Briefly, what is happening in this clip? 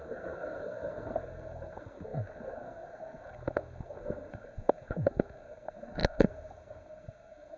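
Muffled underwater sound of water moving around a swimming snorkeller, a steady dull hum with scattered sharp clicks and knocks.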